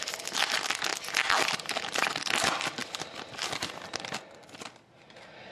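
Foil wrapper of a 2012-13 Fleer Retro hockey card pack being torn open and crinkled: a dense, crackling rustle that dies down about four seconds in, leaving soft handling of the cards.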